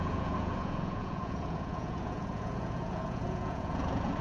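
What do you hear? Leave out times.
Small narrow-gauge locomotive's engine running steadily as the locomotive creeps closer onto the track, growing a little louder.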